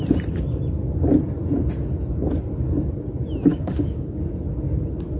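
Steady low background rumble with about six short knocks spread through, and a few brief high chirps near the start and again about three and a half seconds in.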